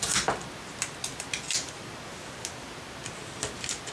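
Foam mounting tape being pulled from its roll and pressed onto the back of a cardstock panel. There are a few short crackles and rustles in the first two seconds, then only faint scattered ticks.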